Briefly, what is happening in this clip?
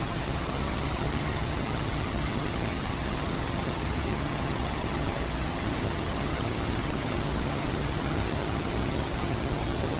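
Steady rushing roar of a large waterfall and the rapids below it, the water pouring over icy rock ledges.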